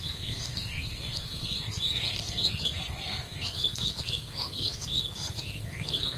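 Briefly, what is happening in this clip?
Small birds chirping and twittering on and off throughout, fairly faint.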